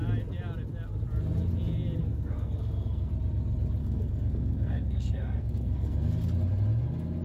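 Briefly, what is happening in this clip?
Turbocharged 351 Windsor V8 of a 1995 Ford Mustang heard from inside the cabin while driving.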